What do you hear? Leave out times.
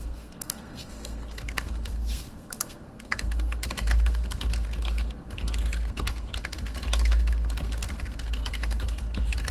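Continuous typing on a Ducky One 2 Mini 60% keyboard with Cherry MX Silent Red linear switches: a dense, irregular run of keystrokes heard mostly as dull low thuds, with light clatter on top.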